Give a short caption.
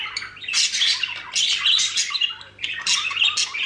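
Budgerigar chattering and warbling: a fast, unbroken run of high chirps, clicks and squawks.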